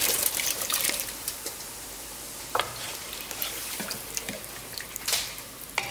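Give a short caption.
A wooden spoon stirring simmering tteokbokki sauce in a nonstick wok: wet stirring, with scattered taps and scrapes of the spoon against the pan.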